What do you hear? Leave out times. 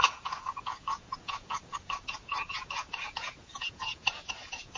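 A small spoon clinking and tapping against a ceramic bowl while stirring thick gochujang paste with honey.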